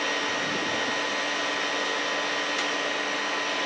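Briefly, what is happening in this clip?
Steady machine whir with several constant whining tones, like fans or blowers running, and a few sharp ticks.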